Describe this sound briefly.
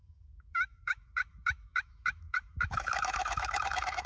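Turkey calls: several short, spaced calls.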